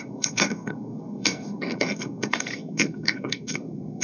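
Fingers pressing, flattening and poking a lump of slime on a table, making a run of small, irregular sticky clicks and pops, several a second, the sharpest about half a second and one and a half seconds in.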